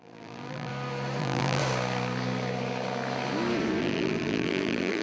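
Motorcycle engine fading in and running at a steady pitch, then revved up and down several times from about halfway in.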